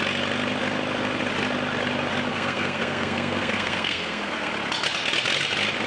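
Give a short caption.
The gasoline engine of a 1964 Minneapolis Moline M602 tractor running unevenly.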